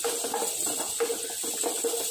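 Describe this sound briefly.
Wooden spatula stirring black peppercorns being dry-roasted in a pot, the peppercorns rattling and clicking against the pan in quick irregular clicks.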